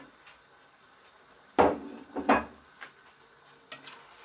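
A spoon knocking and scraping against a pot as meat is stirred into a thick stew. Two sharp knocks come a little under two seconds in, about half a second apart, with lighter taps later.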